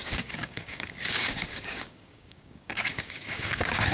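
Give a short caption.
Cardboard mailer being torn open along its tear strip.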